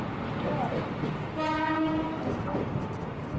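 A passenger train's horn sounds one short, steady blast about one and a half seconds in, over the running noise of the train pulling into the platform.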